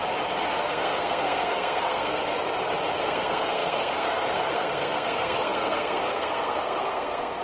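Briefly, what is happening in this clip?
Steam-hauled express behind LMS Princess Coronation Class Pacific 46223 Duchess of Sutherland running through the station at speed.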